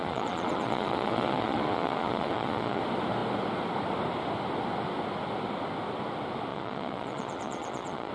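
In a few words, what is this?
stream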